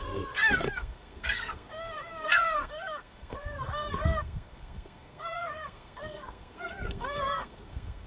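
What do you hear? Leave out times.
A flock of gulls calling, many short arched cries overlapping one after another as the birds circle and squabble over food.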